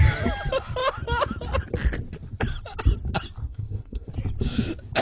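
Men laughing into studio microphones in short, broken bursts.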